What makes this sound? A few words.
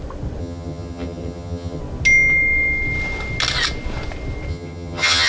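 camera shutter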